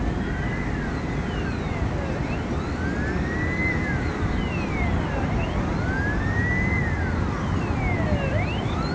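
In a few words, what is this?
jet airliner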